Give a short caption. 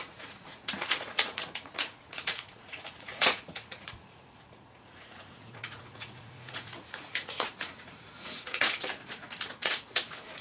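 Crinkling and crackling of a small plastic snack wrapper being handled and torn open: many scattered sharp crackles.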